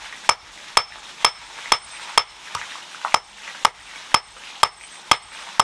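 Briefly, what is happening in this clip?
Hand hammer striking red-hot iron on a stone anvil.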